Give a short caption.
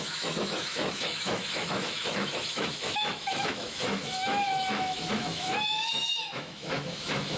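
Beattie 2-4-0 well tank steam locomotive 30587 pulling away up a steep gradient, its chimney exhaust beating rapidly and evenly with a steady hiss of steam.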